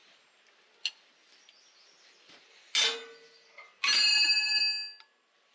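Steel wrenches clanking against each other and the metal fittings: a light click, then two loud clanks about a second apart, the second one ringing for about a second.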